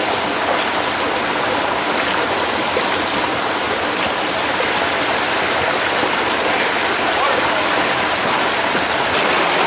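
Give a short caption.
Shallow creek running over rocks.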